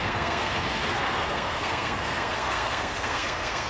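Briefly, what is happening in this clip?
Twin-engine jet airliner passing low on its landing approach: a loud, steady jet engine roar.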